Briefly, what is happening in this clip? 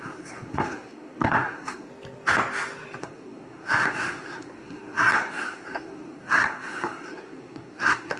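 Kitchen knife cutting raw potatoes into wedges.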